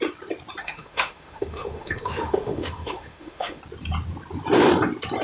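A person chewing food close to the microphone, with many small sharp clicks from the mouth. A louder, brief burst of noise comes about five seconds in.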